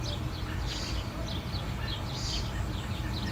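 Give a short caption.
Many birds chirping in quick short calls throughout.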